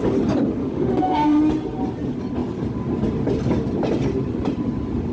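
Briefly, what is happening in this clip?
Train running along the track.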